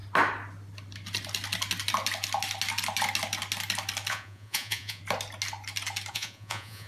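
A spoon stirring egg-and-milk sauce in a plastic measuring jug, clicking rapidly against the jug's sides for about three seconds, then more slowly and unevenly. A single sharp knock comes just under half a second in.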